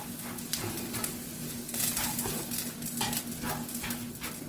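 Slotted spatula stirring and scraping pulled pork in barbecue sauce around a small pot, a quick irregular run of scrapes and taps over a faint sizzle, with a steady low hum beneath.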